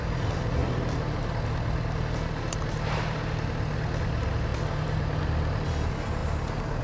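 Yamaha FZ6R's 600cc inline-four engine running at low speed as the bike rolls through city traffic, a steady low hum under road and traffic noise. A brief high chirp comes just after the start and a sharp click about two and a half seconds in.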